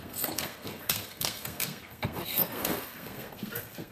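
A dog's claws clicking irregularly on a hardwood floor as it walks, mixed with light shuffling footsteps.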